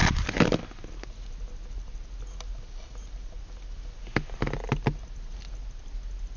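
Unprocessed audio from a PR600C trail camera's built-in microphone: about a second and a half of crunching, rustling noise, then the camera's steady hiss with a low hum. A few faint clicks and a short soft rustle come about four seconds in.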